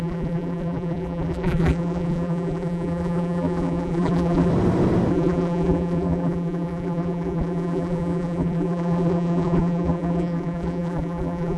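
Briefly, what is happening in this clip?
Detroit Diesel Series 60 diesel engine of a 2002 MCI D4000 coach, heard from inside the bus while it is driving, swelling and easing in turns as the load changes.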